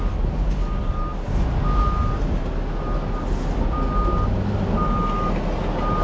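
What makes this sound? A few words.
reversing alarm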